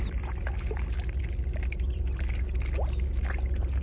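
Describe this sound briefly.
Ducks and ducklings quacking as they paddle in a shallow stream.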